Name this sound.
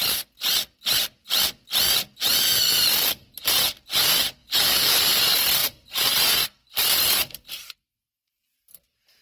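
drill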